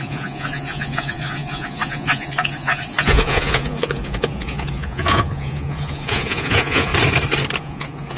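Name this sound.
food preparation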